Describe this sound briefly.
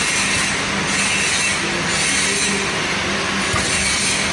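Automatic multi-nozzle liquid filling line running: a steady mechanical clatter over a constant low hum, with a few sharp clicks and knocks scattered through it.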